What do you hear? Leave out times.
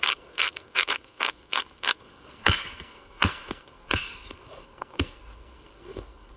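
Axe chopping firewood on a chopping block.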